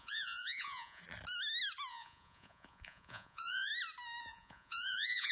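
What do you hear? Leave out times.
Squeaky dog toy squeaking in quick runs of high-pitched squeaks as a pug bites down on it, with short pauses between the runs.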